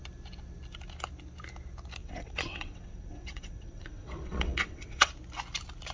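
Scattered light clicks and taps of fingernails on small lipstick cases and their packaging as they are handled, with a brief low rustle and bump about four and a half seconds in.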